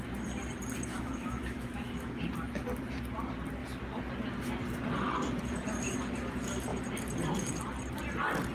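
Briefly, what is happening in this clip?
Golden retriever puppies giving a few short whimpers and yips.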